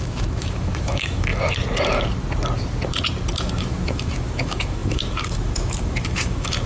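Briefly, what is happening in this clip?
A mouth chewing a wad of three pieces of Bubbaloo Tutti Frutti bubblegum: faint, irregular wet smacks and clicks of the gum.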